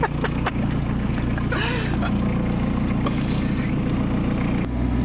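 Talbot Express van's engine running, heard from inside the cab while driving; the engine note changes about five seconds in.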